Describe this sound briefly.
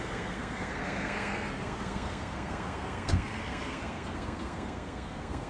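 Steady outdoor rumbling background noise.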